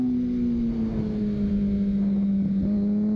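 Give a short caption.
Kawasaki ZX-6R 600 supersport inline-four engine under way.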